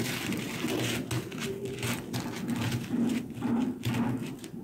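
Fingers handling strands of tube-shaped coral beads on fishing line: scattered light clicks of beads knocking together, with soft rustling. The sharpest clicks come about a second in.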